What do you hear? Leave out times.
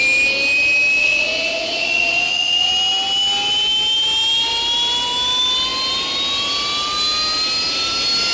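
AV-8B Harrier's Rolls-Royce Pegasus turbofan spooling up on start: a whine that climbs slowly and steadily in pitch, with a higher whine climbing alongside it over a steady rush of air.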